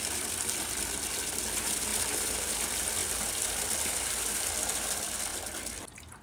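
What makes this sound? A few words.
water tap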